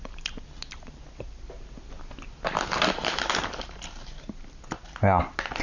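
Someone chewing a soft gummy candy, with small wet mouth clicks. About halfway through comes a short rustle of the plastic candy bag.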